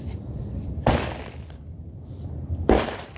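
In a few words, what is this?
sledgehammer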